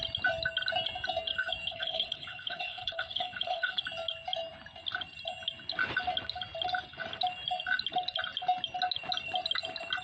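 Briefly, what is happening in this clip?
Bells hung on a herd of cattle and water buffalo, clanking in a continuous irregular jumble of overlapping ringing strokes.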